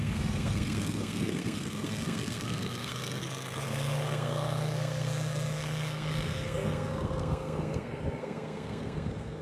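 Radio-controlled scale model high-wing airplane taking off: its engine and propeller run under throttle, the note rising about three to four seconds in and then holding steady as the model lifts off and climbs away.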